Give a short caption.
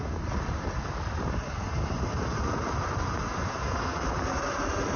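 Electric dirt bike motor whining as it is ridden, its pitch rising and falling slowly with speed, over low wind rumble.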